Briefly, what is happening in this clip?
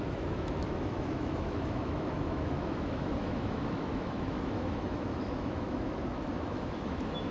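Ocean surf at low tide: a steady low rush of waves with no breaks.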